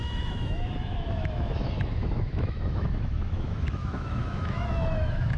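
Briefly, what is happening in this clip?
Ride on the Expedition Everest roller coaster: wind buffets the microphone and the train rumbles along the track.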